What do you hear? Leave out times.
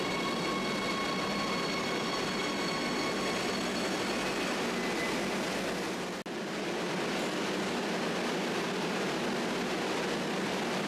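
Madrid Metro Line 3 train with its traction motors whining over a steady rumble.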